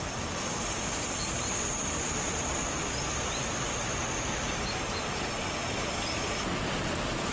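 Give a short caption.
Street traffic noise: cars on a wet road, a steady hiss of tyres and engines.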